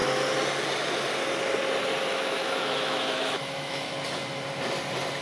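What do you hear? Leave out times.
Crawler bulldozer's diesel engine running steadily.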